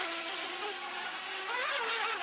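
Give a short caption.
Several electric radio-controlled model racing boats whining as they race, their several motor pitches wavering up and down.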